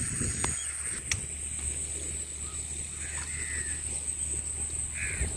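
A crow cawing faintly, three short calls in the second half, over a steady low wind rumble on the microphone. Two faint ticks come about half a second in.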